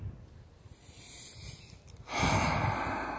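A man breathing close to the microphone: a faint drawn-in breath, then a long, rushing exhale starting a little past two seconds in.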